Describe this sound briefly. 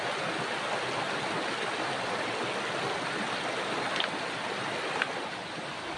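Shallow rocky river running over stones.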